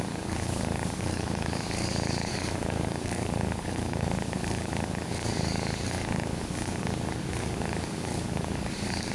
Sound effects > Animals
A recording of my cat purring
cat, kitten